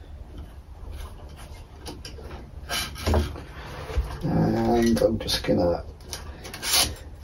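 Racket string rubbing and swishing as it is pulled and threaded through a squash racket's strings and frame, in short strokes. A short pitched, wavering voice-like sound, about four and a half seconds in, is the loudest thing.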